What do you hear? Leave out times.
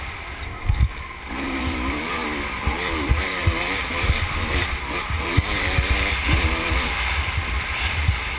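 Off-road motorcycle engine revving up and down repeatedly as it is ridden hard over rough trail, heard from a helmet camera with heavy wind rumble on the microphone and frequent knocks from bumps.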